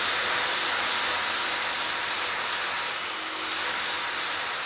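Electric drill driving a steel wire brush forward against rusty sheet steel: a steady loud whirring scrub. The brush bites poorly because its bristles are bent over from running in this direction. It eases off near the end.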